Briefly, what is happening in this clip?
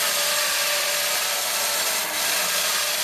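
Homemade bandsaw mill's band blade, driven by a 4 HP electric motor, sawing a board off a pine log: a steady, loud hiss of cutting with a faint tone that wavers slightly in pitch as the head is fed along.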